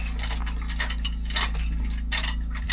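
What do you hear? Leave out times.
Steel chain links clinking and rattling in short, irregular clicks as the chain is handled around a concrete block, over a steady low hum.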